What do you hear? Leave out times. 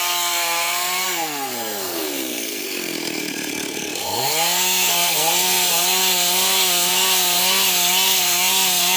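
Stihl chainsaw at full throttle rip-cutting a log lengthwise along the grain, the engine note wavering under load.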